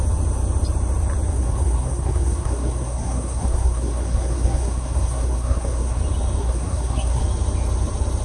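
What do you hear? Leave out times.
Steady insect trilling over a constant low rumble.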